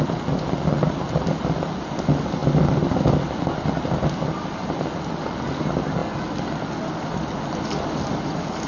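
Alcohol stove flame burning up through a foil-wrapped chimney of Oga binchotan charcoal that is being relit: a steady rushing draught with scattered small crackles and pops from the charcoal.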